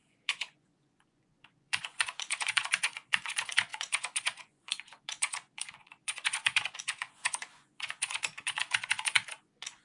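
Computer keyboard typing: quick runs of keystrokes broken by short pauses, with a quiet gap of about a second near the start.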